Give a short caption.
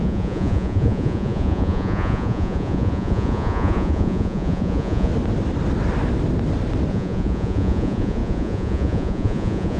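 A car driving steadily, its road and tyre noise mixed with steady wind buffeting the microphone.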